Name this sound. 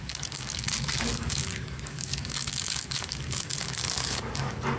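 plastic bag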